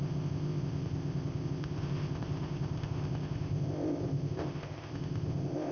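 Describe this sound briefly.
Ferrari sports car engine heard from inside the car.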